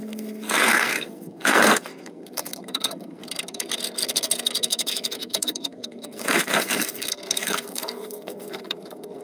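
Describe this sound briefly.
Metal mounting hardware being handled and fitted: bolts, washers and a steel bracket clinking, scraping and knocking.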